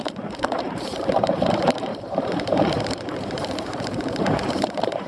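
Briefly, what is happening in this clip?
Cyclocross bike being raced over rough ground, heard from a camera mounted on the bike: a rough rushing noise of tyres and rattling drivetrain that swells and dips as the terrain changes.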